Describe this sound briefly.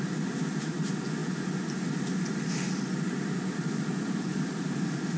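Steady low mechanical hum.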